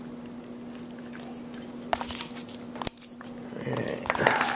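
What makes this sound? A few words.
engine cranking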